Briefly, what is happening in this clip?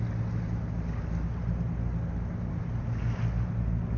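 Steady low drone of a boat engine under a haze of wind and water noise, with a few short gusts of wind on the microphone.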